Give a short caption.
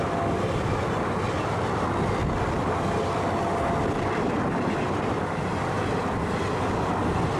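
Indian Railways express train passing at speed.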